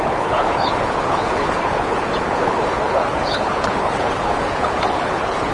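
Steady outdoor city ambience, a low even hum, with two faint short high chirps a few seconds apart.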